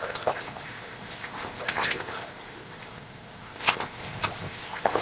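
Footsteps wading through shallow floodwater: a series of irregular sloshes and splashes, the loudest about three and a half seconds in.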